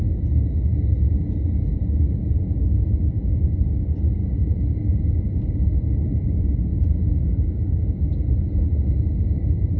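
Electric commuter train running at speed, heard from inside the passenger car: a steady low rumble with occasional faint clicks.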